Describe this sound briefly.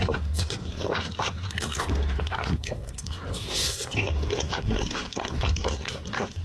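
Close-miked ASMR eating sounds: wet chewing and squishing of a big mouthful of cheese-covered cream tteokbokki, the chewy rice cakes giving many small, irregular, sticky mouth clicks.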